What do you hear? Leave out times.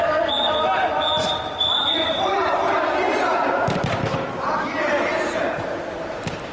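Players calling and shouting to each other during an indoor football game, with the sharp thuds of the ball being kicked.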